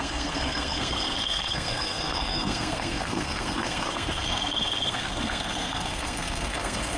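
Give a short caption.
Sped-up night ambience at a small woodland stream: a steady hiss of running water with repeated high-pitched chirping calls.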